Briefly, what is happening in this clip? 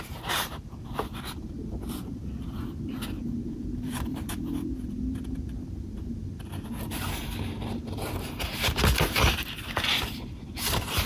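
Hands handling a cardboard product box and its packing: irregular scraping, rustling and tapping of cardboard, foam wrap and a paper manual being lifted out.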